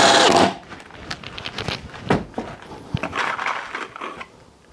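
Cordless drill-driver running in a short burst of about half a second, driving a screw into a wooden board. It is followed by scattered clicks and knocks from handling the drill and mount.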